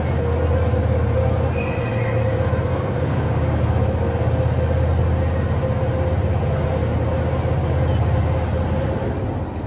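35-tonne overhead crane's motors running steadily with a low rumble and a held whine as the crane brings a suspended railcar body down toward its bogies, then winding down and stopping near the end.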